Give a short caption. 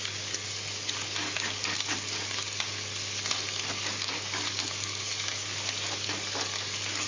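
Mushrooms, onion, carrots and garlic sizzling steadily in butter and oil in an enamelled cast-iron casserole pot, with scattered small crackles. A steady low hum runs underneath.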